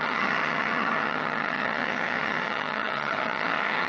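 Jet airliner engines running steadily: an even rushing noise with a faint whine.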